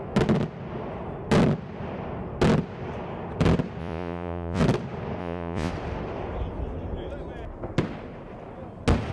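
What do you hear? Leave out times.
Daytime fireworks.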